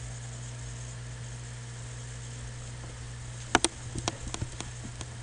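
Steady low electrical hum with a faint hiss. About three and a half seconds in comes a sharp click, followed by a scattering of lighter clicks and taps for about two seconds.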